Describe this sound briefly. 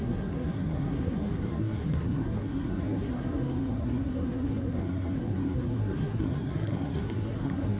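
Opel Astra coupé driving at a steady speed, heard from inside the cabin: a loud, even low rumble of engine and tyres on the road.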